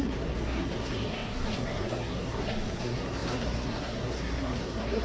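Steady low hum and hiss of background noise, with a few faint ticks.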